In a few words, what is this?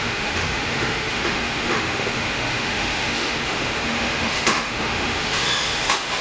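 knife cutting leather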